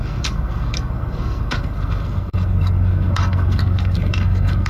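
Knife blade cutting and scraping bamboo strips: short sharp scrapes and clicks, a few spaced strokes at first, then quicker strokes, about three a second, as the blade shaves along a green bamboo strip. A steady low rumble lies under it and grows louder about halfway through.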